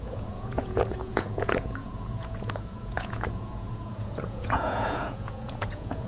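A person drinking close to the microphone: wet gulping and swallowing with small mouth clicks, and a short breathy burst about four and a half seconds in.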